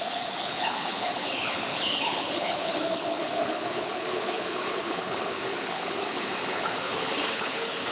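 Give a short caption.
Keihan 9000-series electric train pulling out of the station. Its VVVF inverter motors whine in tones that rise, drop back and rise again as it accelerates, over steady wheel-on-rail rolling noise.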